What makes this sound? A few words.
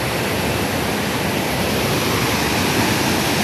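rushing water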